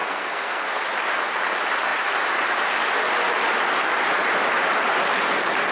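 Arena crowd applauding the announced knockout winner: a steady, dense clapping.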